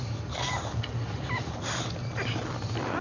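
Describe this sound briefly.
Dog whining.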